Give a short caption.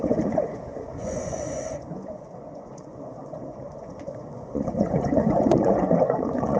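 Scuba diver breathing through a regulator, heard underwater.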